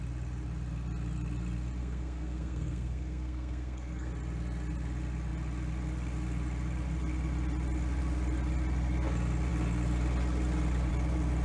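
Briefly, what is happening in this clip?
John Deere 1025R sub-compact tractor's three-cylinder diesel running steadily with its 54-inch mid-mount mower deck cutting tall grass, growing louder as the tractor comes closer.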